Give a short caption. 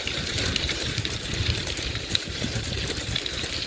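Bicycle rolling along a gravel trail: a steady crunch and rattle of tyres on loose gravel, with wind rumbling on the microphone.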